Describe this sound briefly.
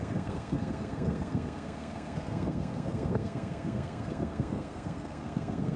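Small motorboat's engine running steadily while under way, with wind buffeting the microphone.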